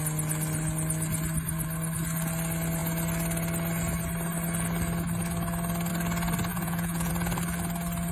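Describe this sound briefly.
Small single-seat open-frame helicopter running with its engine and main rotor at speed.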